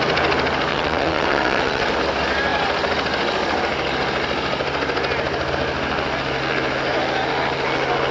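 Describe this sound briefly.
Small helicopter hovering, a steady engine and rotor drone under people's voices.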